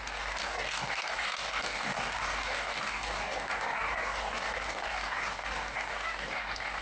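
Audience applauding, a steady patter of many hands clapping that eases off a little near the end.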